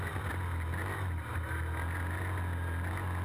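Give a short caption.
Sprint car's V8 engine, heard from a camera on the car itself, running hard around a dirt oval.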